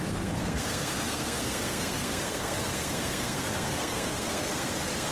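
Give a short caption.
Rain-swollen waterfall pouring over rock.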